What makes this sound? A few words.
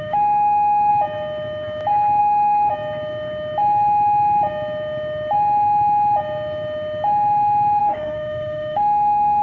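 level crossing alarm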